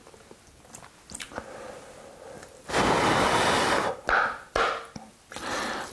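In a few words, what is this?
noodle slurping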